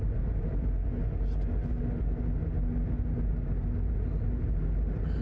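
Steady low rumble of a car driving along a paved road, heard from inside the cabin: engine and tyre noise with a faint steady hum.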